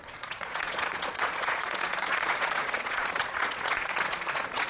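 Studio audience applauding, the clapping building up over the first second and then holding steady.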